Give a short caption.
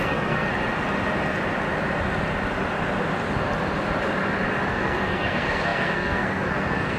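Marine diesel engines of a tugboat and the cargo ship it is handling, running steadily as one constant drone with a faint high whine over it, mixed with churning water.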